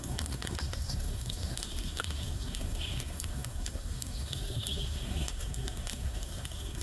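Campfire crackling in sharp, scattered pops over a steady low rumble.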